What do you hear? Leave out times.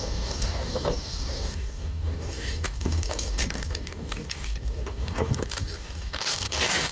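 Crinkling and scattered sharp clicks.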